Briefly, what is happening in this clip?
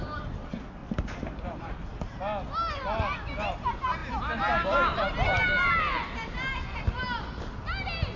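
Children and adults shouting calls across a youth football pitch during play, voices rising and falling in pitch.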